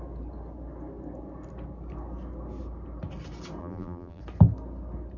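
Light handling sounds of small scrapes and rubs, with one sharp knock about three-quarters of the way through as a flashlight is set down on a tabletop.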